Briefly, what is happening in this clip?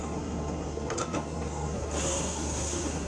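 A vehicle's engine idling, heard from inside the cab as a steady low hum, with scattered clicks and knocks and a few short bursts of hiss.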